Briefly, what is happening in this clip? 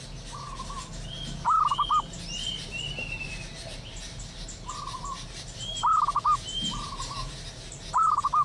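Zebra dove cooing.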